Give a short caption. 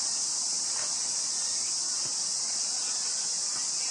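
A dense insect chorus: one steady, high-pitched drone that never breaks.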